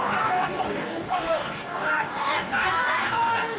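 Indistinct chatter of spectators' voices at a football ground, running on through the play.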